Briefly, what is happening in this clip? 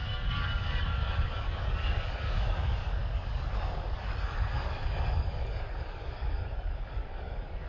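Jet airliner's engines passing close by.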